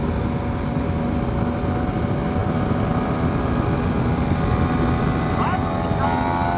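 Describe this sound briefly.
Motorcycle engine under full-throttle acceleration over heavy wind rush.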